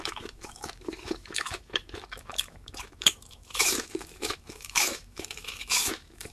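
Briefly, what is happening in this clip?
Close-miked eating sounds.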